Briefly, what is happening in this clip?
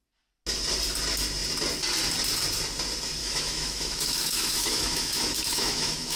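Aluminium foil crinkling as it is pressed and folded over a ramekin, in bursts with short pauses.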